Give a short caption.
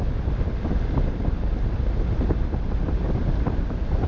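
Steady wind rumble on the microphone of a GoPro mounted on a moving car, a dense low noise that does not let up.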